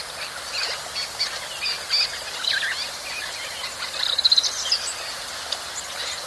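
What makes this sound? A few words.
bird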